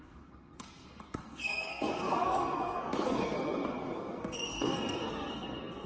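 Tennis ball knocks, bouncing on the court and struck by racket strings, echoing in a large indoor tennis hall, with several long high squeaks.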